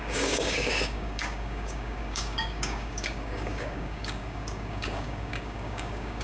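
Close-miked chewing of a mouthful of spicy stir-fried sundae and udon: soft, wet mouth clicks and smacks, with a short noisy burst about half a second in.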